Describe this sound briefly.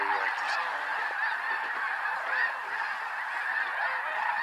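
A huge flock of snow geese calling all at once, a dense unbroken din of honking.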